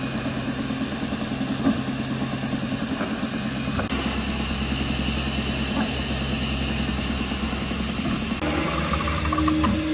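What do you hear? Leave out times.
Original Prusa i3 MK3 3D printer running, its stepper motors whirring steadily as the print head moves back and forth laying the top layer of a print.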